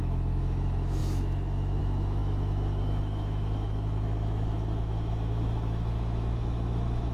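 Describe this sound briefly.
BMW R1200RT's flat-twin boxer engine pulling steadily as the motorcycle picks up speed, with wind rushing over the bike-mounted camera.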